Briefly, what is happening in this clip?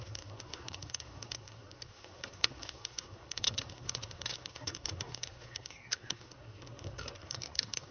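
Wood fire crackling, with many sharp irregular pops and snaps over a low steady rumble.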